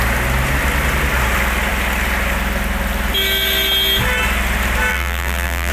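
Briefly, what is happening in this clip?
A vehicle engine running while the vehicle drives through rushing floodwater, heard from inside the cabin, with a steady low rumble and the hiss of water.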